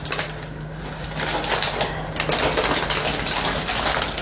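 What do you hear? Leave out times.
Baking parchment paper crinkling and rustling in irregular crackly spells as it is lifted and folded around a rolled sponge cake, with the cloth towel rubbing along with it.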